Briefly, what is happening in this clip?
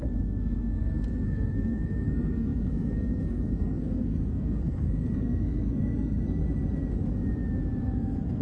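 Airbus A319 cabin noise beside the wing.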